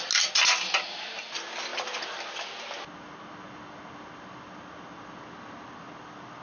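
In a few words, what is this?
metal clinking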